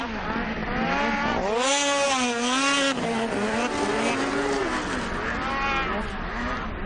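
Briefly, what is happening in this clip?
Racing snowmobile engines revving up and down as the sleds race round a snow track, the pitch rising and falling with the throttle.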